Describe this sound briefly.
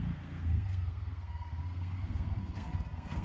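Auto-rickshaw's small engine running, heard from inside the open passenger cabin as a low rumble. Its pitch rises a few times as it pulls away and accelerates through the gears, and it eases off a little later on.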